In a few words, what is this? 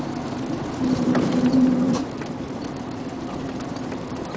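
vehicle engine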